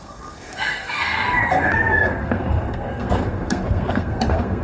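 A rooster crows once, about a second in, over chicken pieces frying in hot oil in a wok, the oil spitting and popping with sharp crackles every half second or so.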